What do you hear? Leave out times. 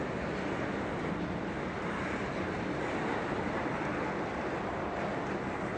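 Tank cars of a Canadian Pacific freight train rolling past: a steady, continuous noise of steel wheels on the rails.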